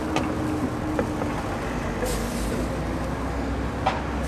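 Street traffic hum with a short hiss a little past two seconds in. A few sharp clicks of utensils at the crepe griddle come just after the start and again about four seconds in, as the wooden spreader is brought onto the griddle.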